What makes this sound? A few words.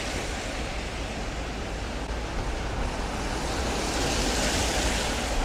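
car tyres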